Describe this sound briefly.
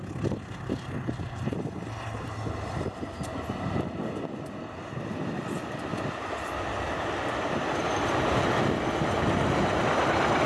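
Diesel-hauled trains passing close by.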